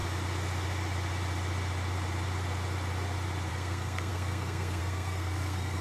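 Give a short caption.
A steady low engine drone, like an idling engine, unchanging throughout.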